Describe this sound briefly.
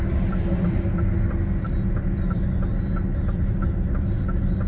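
Heavy truck's diesel engine idling, heard inside the cab as a steady low rumble.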